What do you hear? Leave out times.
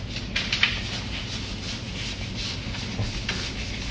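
Light handling noises: scattered soft clicks and rustles.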